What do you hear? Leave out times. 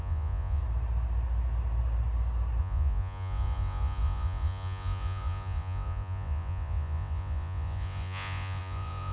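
Two GE ET44AC diesel locomotives leading a freight train, their engines a deep rumble that grows louder as they approach, with the cars rolling behind.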